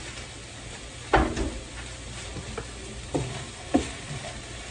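Chicken and green onions being stirred with a wooden spatula in a frying pan over a low sizzle, with a few sharp knocks, the loudest about one and a half seconds in.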